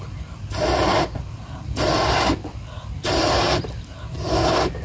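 Orange rubber balloon being blown up by mouth: four breathy puffs of air forced into it, about a second apart, with short pauses between for breath.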